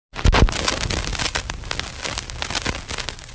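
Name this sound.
static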